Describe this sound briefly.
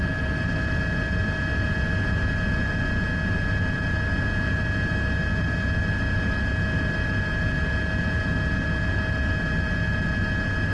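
Steady drone of an aircraft in flight: a constant low rumble with several unchanging high-pitched whines over it, with no change in pitch or level.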